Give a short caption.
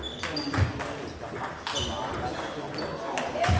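Table tennis balls clicking off bats and table tops in quick, irregular rallies, with more clicks coming from other tables in play in the hall. Indistinct voices are heard underneath.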